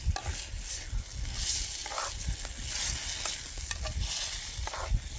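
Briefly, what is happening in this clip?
A metal spoon stirring and scraping a thick stew in a metal pot over an open wood fire, with scattered clicks and a sizzling hiss from the simmering pot and the fire.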